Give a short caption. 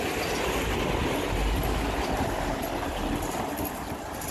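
Outdoor ambience while riding a bicycle: wind rumbling on the microphone and the bike rolling over the road.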